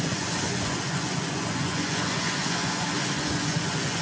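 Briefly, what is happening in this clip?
Steady drone of running machinery with a low hum.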